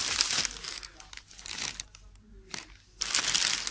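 Close rustling and crinkling of handled material right at the microphone, in three bursts: a loud one at the start, a smaller one in the middle and a loud one near the end.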